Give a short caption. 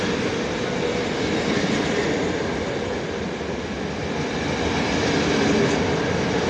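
Passenger coaches of a PKP Intercity train rolling past on the rails.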